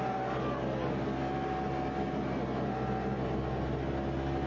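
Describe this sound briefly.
Polaris RZR side-by-side engine under way on a dirt road.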